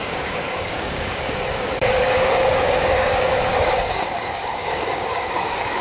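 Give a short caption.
Large band sawmill running and sawing through a thick log: a steady mechanical whir and hiss from the blade and wheels. The sound changes abruptly several times.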